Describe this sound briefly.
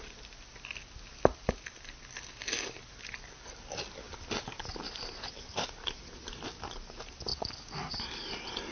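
Close-miked biting and chewing of a burrito crusted in crushed Flamin' Hot Cheetos: an irregular run of crunches and mouth clicks, with a few sharper crunches standing out.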